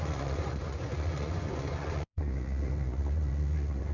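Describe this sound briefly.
Fishing boat's engine running steadily at cruising speed, a loud low drone, with wind buffeting the microphone and the rush of the boat's wake.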